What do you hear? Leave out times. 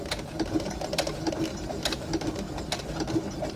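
Computerised home sewing machine stitching slowly through several layers of leather.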